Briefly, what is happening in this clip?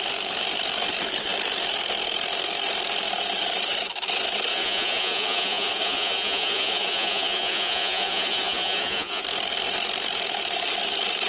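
Tamiya Ford F-350 radio-controlled 4x4 truck running, its electric motor and gearbox whining steadily, heard up close from a camera mounted on the truck's hood.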